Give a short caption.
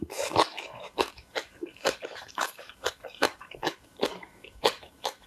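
Close-miked crunching and chewing of spicy kimchi, including green onion kimchi.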